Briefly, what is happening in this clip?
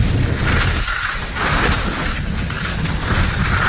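Wind rushing over the microphone of a camera worn while skiing downhill, with Fischer skis hissing and scraping over the snow.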